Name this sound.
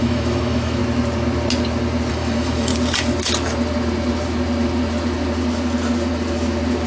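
hum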